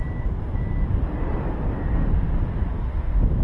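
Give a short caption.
Wind rushing over the microphone in paraglider flight, with a paragliding variometer beeping in short tones whose pitch steps up and down, signalling the climb rate in lift.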